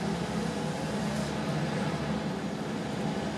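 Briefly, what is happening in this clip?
Scania bus engine and drivetrain heard from inside the passenger saloon of a Wright Solar single-decker: a steady low drone that builds as the bus pulls away and accelerates.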